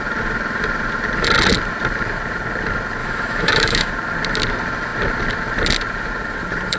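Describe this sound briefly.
Yamaha 660 single-cylinder trail bike running steadily along a rough gravel track, with knocks and rattles from the bike jolting over stones.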